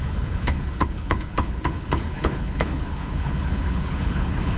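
Cleaver chopping roast pork on a thick wooden chopping block: about eight quick, sharp knocks, roughly three a second, stopping about three seconds in.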